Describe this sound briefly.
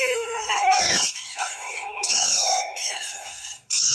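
Siberian huskies vocalising: about five drawn-out howling calls that slide down in pitch.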